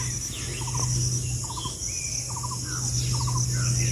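Outdoor wildlife ambience: a small animal repeats a short rattling call of three or four quick notes a little faster than once a second, over a steady high buzz of insects, with a few thin falling bird whistles.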